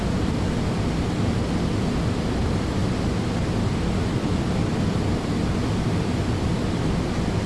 University of Colorado Boulder, Regent Drive, Boulder, CO, USA - Mac Computer Lab
Typing in the Mac lab next to a printer
14 February, 04:39